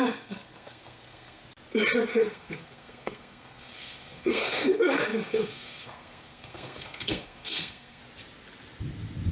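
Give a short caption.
A young man crying hard without words.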